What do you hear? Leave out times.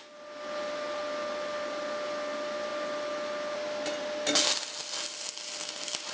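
A steady electrical whine.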